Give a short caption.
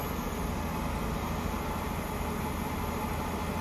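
Hyundai i10's electric radiator cooling fan running steadily, working again now that the faulty fan has been replaced and its blown fuse renewed.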